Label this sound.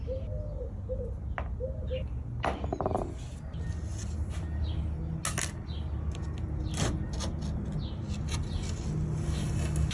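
running water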